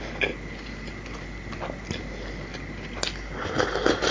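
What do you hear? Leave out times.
Close-miked chewing and biting mouth sounds of a person eating, with scattered small clicks.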